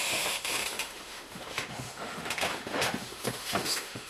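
Boxes and packaging being handled on a desk: a brief scraping slide for under a second, then scattered light clicks and knocks.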